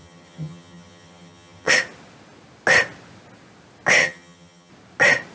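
Four short, sharp "k" sounds made with the mouth, about a second apart. Each is a switch press for the iPhone's built-in Sound Switch, selecting the item that the Switch Control scan has highlighted.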